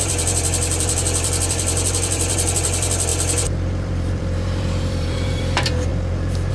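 A compact loader's engine running steadily while its hydraulics turn the paddle of an empty concrete mixing bucket. A fast high rattle stops sharply about halfway through, and there are a couple of short knocks in the second half.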